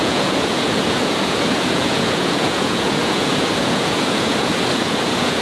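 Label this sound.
waterfall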